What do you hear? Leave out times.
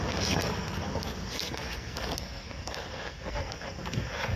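Footsteps of a person walking on concrete sidewalk and driveway, an irregular run of light steps.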